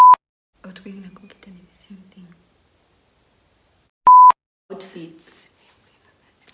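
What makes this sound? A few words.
censor bleep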